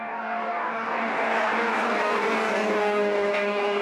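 Two Honda Civic Type-R sedans with K20A four-cylinder engines running hard on a race track. The engine note swells as they come nearer, holds, and sinks slightly in pitch near the end.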